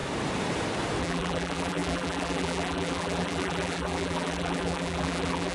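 Waterfall of several thin streams falling into a shallow pool: a steady rush of water that fades in at the start.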